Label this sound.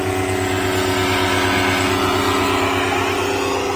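paramotor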